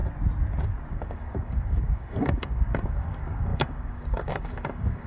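Ratchet and socket extension backing out a 10 mm screw on a Jeep Patriot's air-filter box cover: scattered, irregular metallic clicks and taps over a low steady rumble.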